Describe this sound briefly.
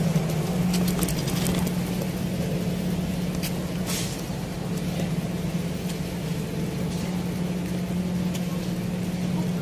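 A running machine giving a steady low hum at one pitch.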